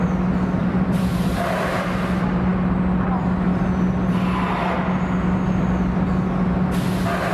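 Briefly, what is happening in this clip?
Egg tray pulp-moulding production line running.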